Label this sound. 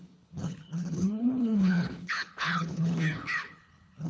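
baboon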